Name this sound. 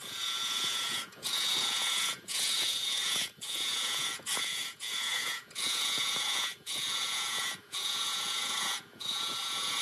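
wood lathe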